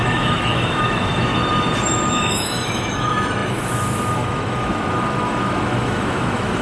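Shanghai Metro train running into the platform and braking: a steady rumble of wheels on rail with thin, high squealing tones, and a run of short high whines about two to three seconds in as it slows.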